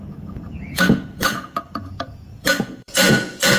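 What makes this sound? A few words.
knocking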